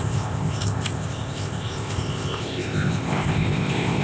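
A few light clicks of hand mixer plastic parts being handled and pried apart, over a steady low hum that swells briefly near the end.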